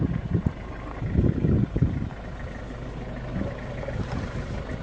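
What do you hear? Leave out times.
A vehicle engine running.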